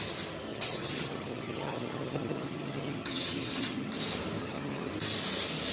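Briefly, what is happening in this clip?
A small machine running steadily with a low hum, broken by several short bursts of hissing.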